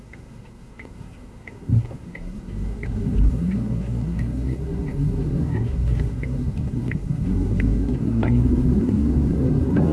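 Car turn-signal indicator clicking steadily, about three clicks every two seconds, inside the cabin; the clicking stops about three quarters of the way through as the turn is completed. About one and a half seconds in there is a low thump, then the engine picks up as the car pulls away.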